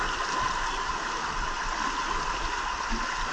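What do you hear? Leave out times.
Water splashing and lapping against an aluminum boat hull on choppy water, with small irregular knocks and a faint steady high tone underneath.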